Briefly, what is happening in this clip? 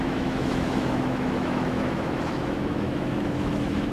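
Small waves washing over a rocky, seaweed-covered shore, with the steady drone of a motorboat engine running under it throughout.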